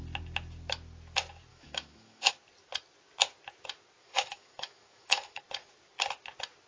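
The bench grinder's rocker power switch is clicked on and off about twenty times in quick, irregular succession, and the motor stays silent. A low hum fades out within the first two seconds.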